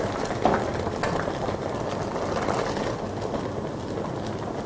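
Shredded catfish frying in hot oil in a pan: a steady sizzle with small crackles, with a few light clicks in the first second and a half.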